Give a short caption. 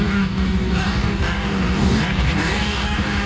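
Several motocross dirt bikes racing on a dirt track, their engines revving up and down repeatedly as they accelerate and back off.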